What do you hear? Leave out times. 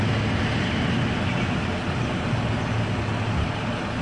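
Fire engine's engine running as it drives away up a lane.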